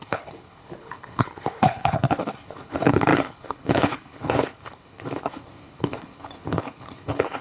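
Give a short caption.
A person chewing a crunchy chocolate-coated nut bar close to the microphone.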